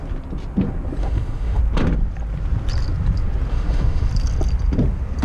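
Wind rumbling on the microphone, with a few short thumps. The loudest, about two seconds in, is a Hyundai van's tailgate being shut.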